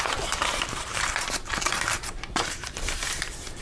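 Thin brown packing paper being crumpled and scrunched by hand, a dense run of crinkling crackles that thins out over the last second or so as the paper is smoothed flat.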